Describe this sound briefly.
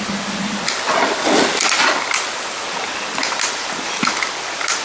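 Soldering iron and solder wire working joints on a circuit board.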